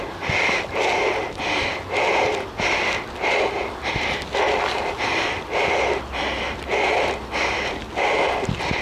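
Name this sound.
breathing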